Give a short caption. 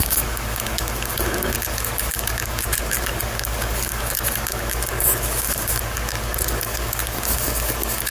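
Close, rapid clicking of a metal tongue ring against the teeth behind a face mask, in irregular quick clusters.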